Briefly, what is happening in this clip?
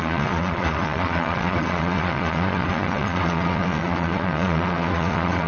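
Steady rumble and rail noise of a locomotive under way, heard from the cab.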